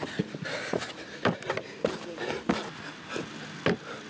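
Players' footfalls and landings on grass during a hurdle-hop drill: a few sharp thuds, the two loudest about one and a half seconds in and just before the end.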